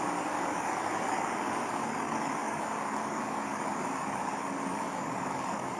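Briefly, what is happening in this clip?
Traffic noise of a convoy of ambulances and trucks driving through a road junction.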